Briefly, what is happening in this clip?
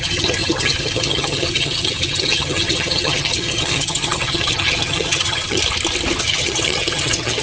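A thin stream of water from a hose pouring steadily into a shallow concrete tank, splashing on the water's surface.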